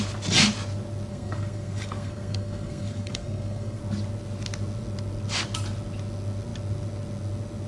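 Marker pen writing on a whiteboard: short squeaks and scrapes of the strokes, the loudest about half a second in and another about two-thirds through, over a steady low electrical hum.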